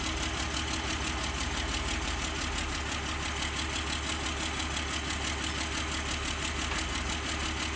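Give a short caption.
Heavy diesel engine idling steadily: a low, even drone that holds the same pitch and level throughout.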